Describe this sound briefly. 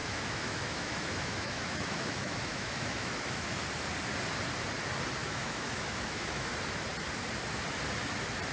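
A tall waterfall dropping into a pool below, making a steady, even rush of water that doesn't change.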